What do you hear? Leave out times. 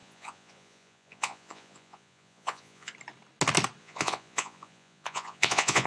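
Typing on a computer keyboard: quick runs of keystrokes.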